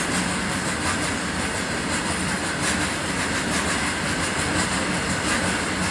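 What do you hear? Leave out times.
Loaded open freight wagons of a goods train rolling past on the rails: a steady rumble with wheel clatter over the rail joints.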